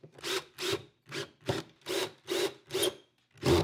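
Ryobi cordless drill driving a screw through a hairpin leg's metal mounting plate into the wood panel, run in short trigger pulses, about two a second, each a brief whine.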